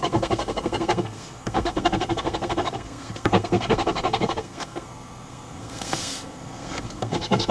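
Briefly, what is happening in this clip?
A coin scratching the coating off a scratch-off lottery ticket in five runs of quick scraping strokes, with two short hisses in the pauses.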